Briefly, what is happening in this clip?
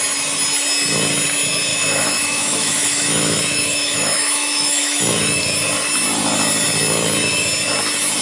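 Electric hand mixer (Miyako) running steadily at one speed, its beaters churning through thick cake batter in a bowl.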